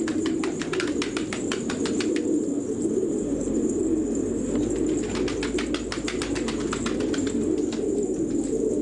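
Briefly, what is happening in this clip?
A flock of domestic fancy pigeons cooing together in a continuous low chorus, with frequent wing flaps and flutters among the birds.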